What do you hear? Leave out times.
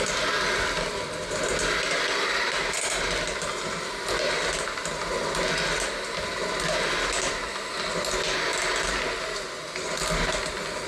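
Electric hand mixer running with spiral dough hooks, kneading a stiff dough in a stainless steel bowl.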